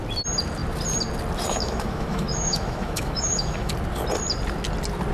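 A bird outside chirping over and over, one short high call about every second, over a faint steady outdoor background. Soft clicks come from someone eating rice by hand, fingers working the food on a plate.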